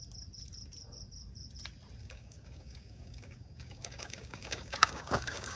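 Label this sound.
insect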